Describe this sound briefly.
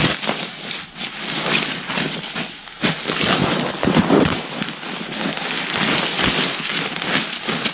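Fabric of a Jerven bag rustling and crinkling in irregular bursts as it is handled and spread out on snow.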